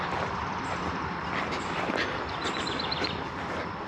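Footsteps on mown grass against quiet outdoor ambience, with a few soft steps and a faint, quick bird trill about three seconds in.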